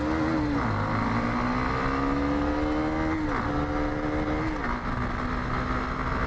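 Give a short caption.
Single-cylinder 125 cc engine of a Hero Xtreme 125R at full throttle in a drag race, ridden with the camera on board.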